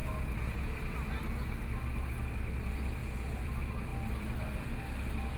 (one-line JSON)
{"title": "漁人碼頭, Kaohsiung City - In the dock", "date": "2014-05-21 18:10:00", "description": "In the dock, china Tourists, Sound from Ferry\nSony PCM D50+ Soundman OKM II", "latitude": "22.62", "longitude": "120.28", "altitude": "3", "timezone": "Asia/Taipei"}